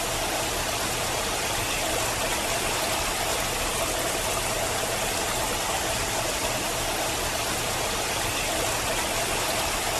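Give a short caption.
Water falling in a thin sheet down a rock face: a steady, even rush of running water.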